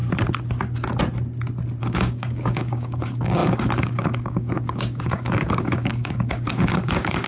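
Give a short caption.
Packaging being torn and crinkled by hand as a hard-to-open package is worked at.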